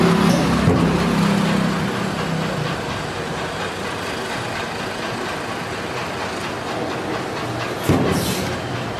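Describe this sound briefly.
Steady road-traffic noise.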